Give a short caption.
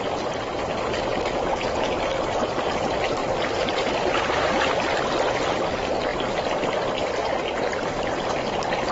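Running water, a steady gentle pour and trickle that keeps up without a break.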